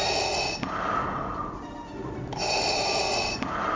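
Darth Vader's mechanical respirator breathing, a slow rasping inhale and hissing exhale, repeated twice.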